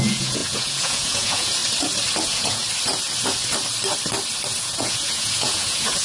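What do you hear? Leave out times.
Sliced carrots, garlic, ginger and onion sizzling in oil in a metal wok while being stir-fried, with the spatula clicking and scraping against the pan many times over a steady hiss.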